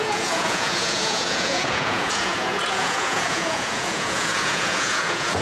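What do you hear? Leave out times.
Ice hockey game in a rink: shouting voices over a steady din, with scattered knocks of sticks, puck and skates on the ice and boards.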